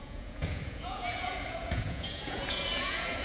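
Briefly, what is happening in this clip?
Volleyball rally sounds in a large, echoing gym: the ball knocking off hands and floor over steady crowd chatter.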